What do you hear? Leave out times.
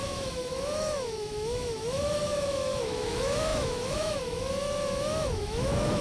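FPV racing quadcopter's brushless motors and propellers whining, the pitch wavering up and down constantly with the throttle as it manoeuvres, recorded by the onboard camera's microphone over a rush of air noise.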